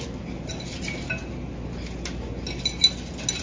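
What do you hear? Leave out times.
A few scattered, faint clinks and taps of a kitchen utensil against an enamelled cast-iron Dutch oven as vegetables are set into the pot.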